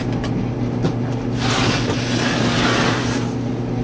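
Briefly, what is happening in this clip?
A cardboard shipping box being handled and cut open with a utility knife: scraping and rustling of cardboard and packing tape in several bursts.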